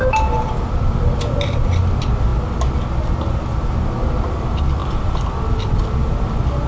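Light metallic clicks and clinks, about a dozen scattered through, as a screwdriver pries the old outer wheel bearing out of a 1998 Nissan Frontier's front hub, over a steady low rumble.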